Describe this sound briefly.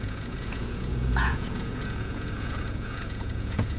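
Steady low rumble of a car cabin.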